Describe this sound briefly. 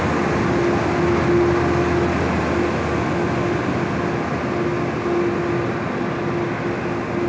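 Wheat cleaning and milling machinery running: a loud, steady mechanical din with a constant hum held at one pitch.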